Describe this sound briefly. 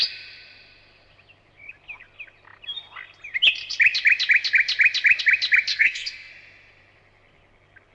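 Common nightingale singing: about seven separate phrases of rapid repeated notes and trills, with short pauses between them.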